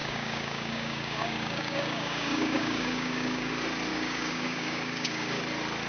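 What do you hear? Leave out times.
Small engine of a stand-on mini wheeled skid steer loader running as the machine drives.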